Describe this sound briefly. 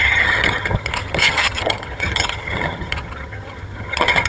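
Milwaukee reciprocating saw running steadily as it cuts through a painted wooden panel.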